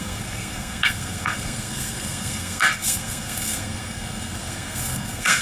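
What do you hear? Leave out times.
Chef's knife slicing a red chili pepper on a wooden cutting board: sharp knocks of the blade on the board, about eight at uneven intervals.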